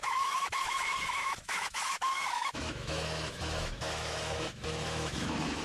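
Gas chainsaw running at high revs with a steady high whine while cutting brush, briefly interrupted a few times, then settling to a lower, rougher engine note about three seconds in.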